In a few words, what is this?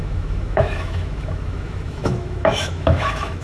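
knife chopping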